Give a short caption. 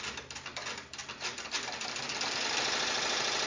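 Single-head 12-needle MakeIT P&E commercial embroidery machine stitching at speed with a steady, rapid needle clatter.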